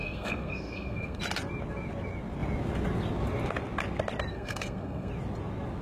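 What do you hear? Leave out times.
Camera shutters clicking: scattered single clicks.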